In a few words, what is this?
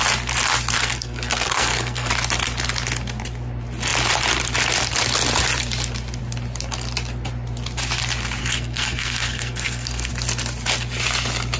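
plastic bag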